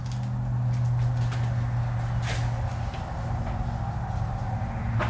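A steady low mechanical hum, with a few faint clicks and taps over it.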